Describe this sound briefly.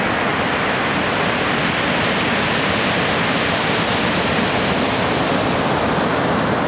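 Ocean surf breaking and washing up a sandy beach: a steady, unbroken rush of water noise.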